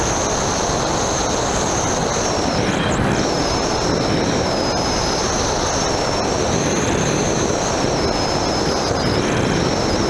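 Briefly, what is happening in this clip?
Onboard sound of an FPV model aircraft in flight: a high-pitched electric motor and propeller whine that rises and falls with the throttle, over steady wind rush on the camera's microphone.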